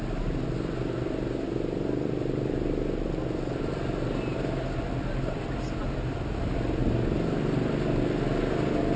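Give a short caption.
City street noise from a camera on a moving bicycle: steady low road and wind rumble.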